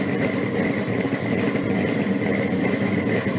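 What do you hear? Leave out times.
A car engine running and revving loudly.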